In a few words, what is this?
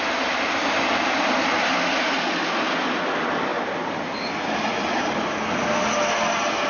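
freight train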